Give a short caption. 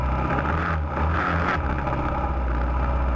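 Junior dragster's single-cylinder engine idling steadily, picked up by a camera mounted on the car.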